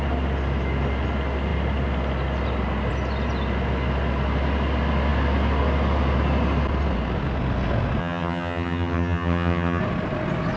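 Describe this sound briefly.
A steady low engine hum of a motor vehicle.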